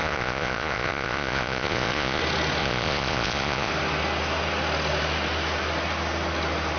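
Diesel engine of a flatbed truck carrying a tractor, running with a steady low drone as the truck rounds a bend.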